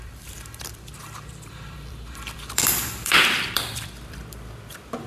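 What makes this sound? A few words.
slime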